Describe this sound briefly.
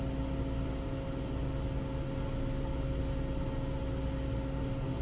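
A car ferry's engines and machinery running, heard on board as a steady low drone with a constant hum; nothing in it rises, falls or breaks off.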